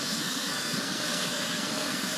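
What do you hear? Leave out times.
Helicopter on the pad with its turbine engine and rotor running.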